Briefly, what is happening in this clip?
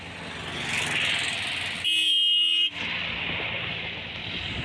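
Road traffic heard from a moving vehicle.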